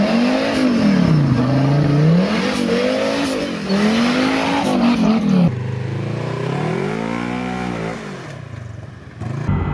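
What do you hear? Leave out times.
Engines of modified off-road trial 4x4s revving up and down again and again as they crawl up steep, muddy slopes.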